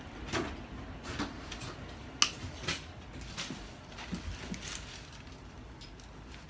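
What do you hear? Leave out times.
Sparse, faint clicks and light taps as wire grid panels are fastened with plastic zip ties and the tie tails are snipped with nippers.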